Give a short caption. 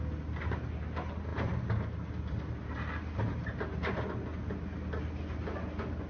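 Tracked excavator's diesel engine running steadily while its bucket pries and drags an old steel rail out of broken pavement, with repeated clanks and scraping of metal on concrete and asphalt.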